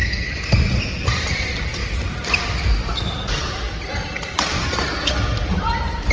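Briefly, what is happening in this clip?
Badminton rally in a sports hall.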